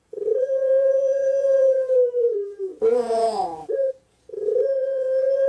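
Puter pelung, a domestic Barbary dove (Streptopelia risoria), singing its drawn-out coo. It holds one long steady note for about two seconds, drops in pitch into a rough, falling note and a short clipped note, pauses briefly, then starts another long held note near the end.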